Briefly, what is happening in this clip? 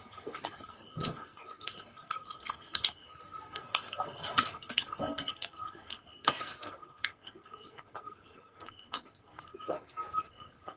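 People eating by hand: scattered smacks and clicks of chewing and lips, roti being torn, and occasional clinks of a steel spoon against a steel bowl of curry, over a faint steady tone.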